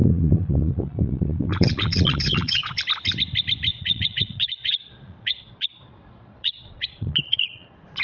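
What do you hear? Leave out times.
Common bulbul calls.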